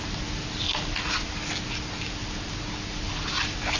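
Paper pages of a booklet being turned by hand: a few soft rustles and flicks of paper, the sharpest about a second in, over a faint steady hum.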